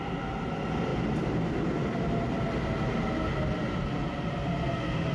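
Taiwan Railway EMU900 electric multiple unit running into an underground station platform: a steady rumble of wheels on rail with a faint electric motor whine.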